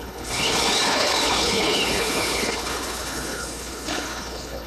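Suction motor of a soldering iron's built-in automatic solder sucker running with a rush of air, sucking molten solder off a circuit-board joint. Its whine climbs briefly, then falls steadily for about three seconds as it winds down, with a click about four seconds in.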